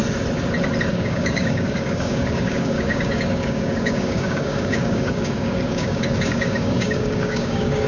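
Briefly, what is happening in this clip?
Rubber-tyred Crystal Mover LRT train running along its concrete guideway, heard from inside the car: a steady low rumble of tyres and running gear with faint steady whining tones from the drive.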